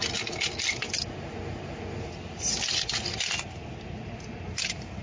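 Seashells clicking and clinking against each other as they are picked through by hand: a cluster of sharp clicks at the start, another about two and a half seconds in, and one more near the end.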